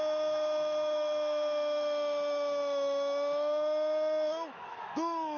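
Brazilian TV football commentator's drawn-out goal cry, "Gooool", held on one steady note for nearly five seconds before breaking off near the end into shorter shouts.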